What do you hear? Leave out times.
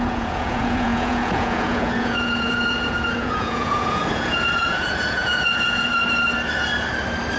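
Diesel railcars of the KiHa E130 and KiHa 100 series running at stations: a steady engine hum.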